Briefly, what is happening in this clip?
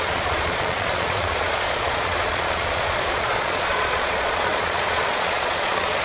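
Rain water curtain running: a steady sheet of water droplets falling into a swimming pool, a continuous even splashing hiss.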